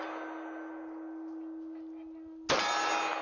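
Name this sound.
steel target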